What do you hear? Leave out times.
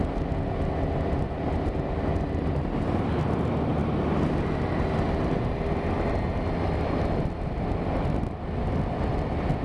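Kawasaki Z1000 inline-four motorcycle engine running at road speed under heavy wind rush over the microphone.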